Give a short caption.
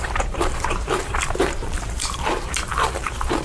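Close-miked eating of spicy cold noodles and kimchi: a steady run of small wet chewing clicks and crunchy bites, with a few louder slurps of noodles scattered through.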